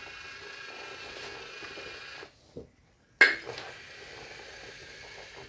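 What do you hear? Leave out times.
LEGO Mindstorms EV3 robot's motors whirring steadily.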